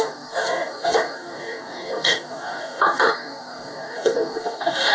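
Small metal clicks and knocks from taking apart a large side-cast fishing reel, as its metal centre nut and spindle are unscrewed and set down on the table. There are two sharper knocks close together about three seconds in.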